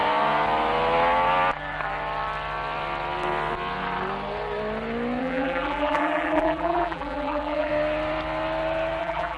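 Racing sidecar outfits' engines at full throttle, rising in pitch as they accelerate and dropping at gear changes. The sound cuts abruptly about a second in, then one engine climbs steadily in pitch for several seconds before changing again near the end.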